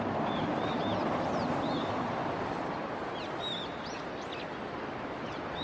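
Small birds chirping faintly over a steady outdoor hiss: a few short, high chirps in the first two seconds and a quick cluster of them a little past the middle.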